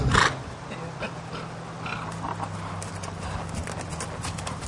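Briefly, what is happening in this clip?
Haflinger horse moving under a rider on grass.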